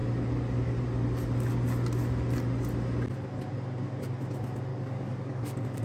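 Steady low hum of kitchen machinery, with a deeper rumble under it that drops away about three seconds in. A few faint light taps sound over it.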